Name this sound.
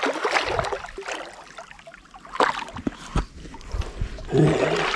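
water splashing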